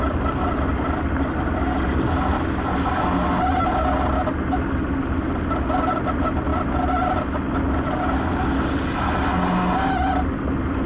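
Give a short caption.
Engine running.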